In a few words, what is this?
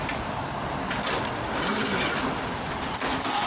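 moped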